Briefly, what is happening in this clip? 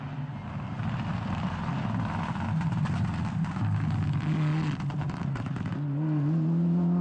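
Mitsubishi Lancer Evo rally car's turbocharged four-cylinder engine at full throttle, climbing through the gears. The pitch rises and drops back at each gear change, again and again.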